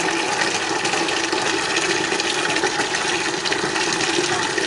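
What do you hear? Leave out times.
A stream of water pouring and splashing onto a hard floor, rinsing away fish scales.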